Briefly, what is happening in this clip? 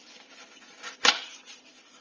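Cardboard packaging and paper inserts being handled: scattered light taps, clicks and scrapes of card.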